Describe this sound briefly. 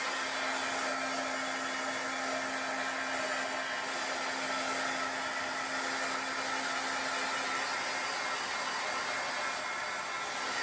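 Handheld blow dryer running steadily on a wet collage journal page to dry the glue, an even whirring blow with a faint steady hum under it.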